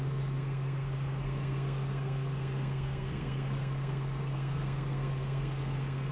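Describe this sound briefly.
Helicopter in flight: a loud, steady drone of rotor and engine, with a strong deep hum that holds one pitch.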